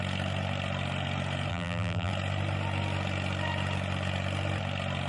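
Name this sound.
tractor engine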